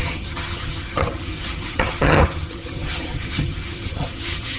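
A paper towel being wiped across a tabletop by a gloved hand: irregular rubbing and swishing strokes, with a sharp knock about two seconds in.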